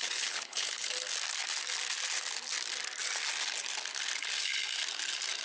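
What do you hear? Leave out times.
Plastic Maggi instant-noodle wrappers crinkling and tearing as they are ripped open by hand and the dry noodle blocks pulled out, a dense, continuous crackle.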